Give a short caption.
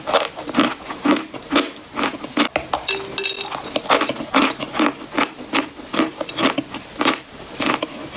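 Close-miked chewing and biting of edible chalk blocks.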